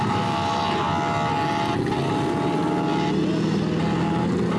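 Demolition derby car engines running loud and steady, with a held high tone over them for a few seconds. The sound drops abruptly near the end.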